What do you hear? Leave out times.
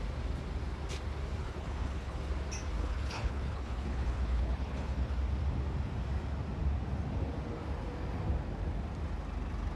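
Steady rumble of road traffic.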